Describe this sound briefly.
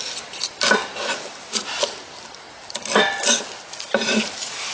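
A garlic bulb being broken apart with a knife on a bamboo cutting board: a few sharp knocks of blade and bulb on the wood.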